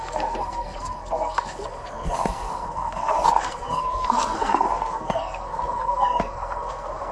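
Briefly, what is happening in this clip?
Wooden country boat being paddled: paddle strokes splashing and water gurgling along the hull.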